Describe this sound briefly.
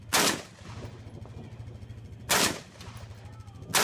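Long gun fired shot after shot at a steady pace.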